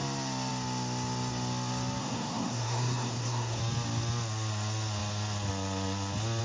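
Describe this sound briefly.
Petrol chainsaw mounted in a chainsaw mill, ripping a log lengthwise into planks.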